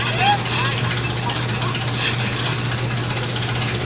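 Steady low hum and hiss from a television's sound recorded off the screen, with a faint voice saying "oh, oh" at the start.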